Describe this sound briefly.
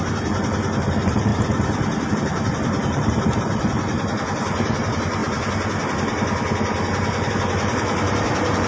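A pompong motorboat's inboard engine runs steadily at cruising speed, with a fast, even beat.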